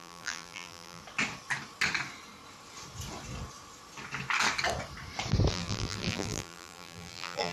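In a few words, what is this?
building blocks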